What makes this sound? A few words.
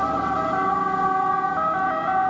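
fire truck siren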